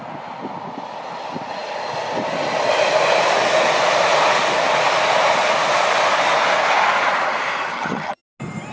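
Two coupled ScotRail Class 385 electric multiple units passing at line speed: a steady rush of wheel, rail and air noise that builds over about three seconds, holds loud, then eases as the train draws away. Wind buffets the microphone at the start, and the sound cuts off abruptly near the end.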